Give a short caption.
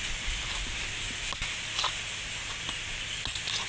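Knife blade chopping into the fibrous husk of a mature coconut resting on a wooden stump, splitting the husk open.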